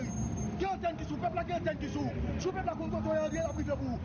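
A man talking loudly and without pause in Haitian Creole, over a steady low rumble of street traffic.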